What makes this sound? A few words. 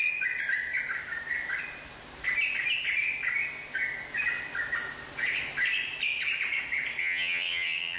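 bulbul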